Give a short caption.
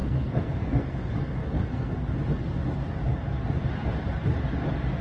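Afrosiyob high-speed train, a Spanish-built Talgo, running at speed, heard from inside the passenger car.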